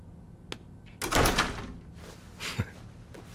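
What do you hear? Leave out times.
A few light clicks.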